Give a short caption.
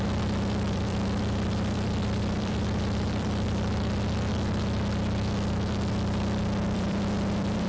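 Seaplane's engine and propeller droning steadily in flight, heard loud inside the cabin, with a strong low hum.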